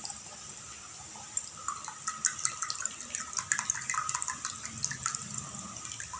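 Coconut water trickling and dripping from a hole punched in a coconut's eye into a tumbler: a faint, irregular patter of small splashes, busiest in the middle.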